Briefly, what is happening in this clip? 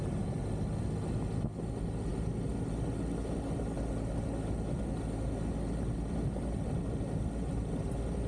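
Motorcycle engine running at a steady cruising speed, heard from a camera mounted on the bike, over a constant rush of wind and tyre noise on a gravel road.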